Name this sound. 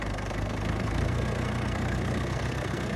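tractor engine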